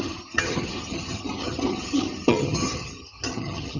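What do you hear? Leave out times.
Steel ladle stirring and scraping spiced khipoli and curd masala in a metal kadai, with a few sharp clinks of the ladle against the pan. The frying sizzle fades gradually as the curd is mixed into the hot oil.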